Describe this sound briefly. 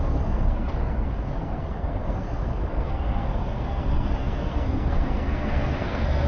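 Steady rush of wind and road noise while cycling.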